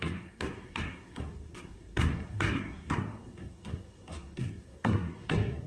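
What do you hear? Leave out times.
Paintbrush dabbing and scrubbing oil paint onto a stretched canvas.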